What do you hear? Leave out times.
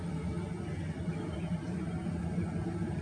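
Airbus A320-214's CFM56 turbofan engines at takeoff thrust: a low jet rumble that grows steadily louder as the airliner rolls down the runway.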